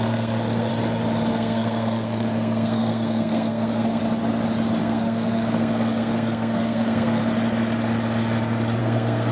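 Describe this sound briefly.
New Holland Clayson 1545 combine harvester working through a rice crop, its engine and machinery giving a loud, steady, unbroken drone.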